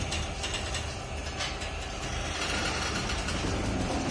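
Bullock-driven stone oil press (kal chekku) turning, its pestle grinding groundnuts in the stone mortar: a steady grinding with many small clicks.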